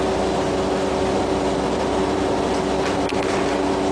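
Window air conditioner running with a steady hum, and a single short click about three seconds in.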